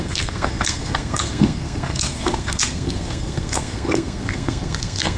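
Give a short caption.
Close-up eating sounds: irregular crunchy bites, wet clicks and chewing of a curried chicken drumstick with rice, eaten by hand.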